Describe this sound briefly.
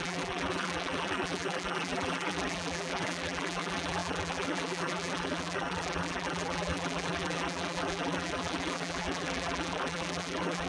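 Kawasaki ZZR1400's inline-four engine pulling hard at very high speed.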